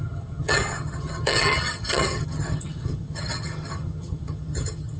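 A metal utensil clinking against a stainless steel stand-mixer bowl three times while scooping cookie dough, each knock ringing briefly; the middle one is the loudest.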